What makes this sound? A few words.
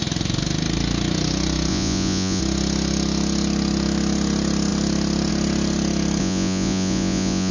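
generator engine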